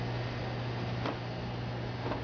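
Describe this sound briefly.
Steady low mechanical hum with a hiss, like ventilation or air handling.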